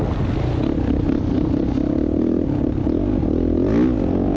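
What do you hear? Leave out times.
Dirt bike engine ridden hard, revving up and dropping off again and again.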